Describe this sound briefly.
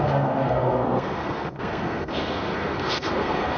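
Highway traffic noise.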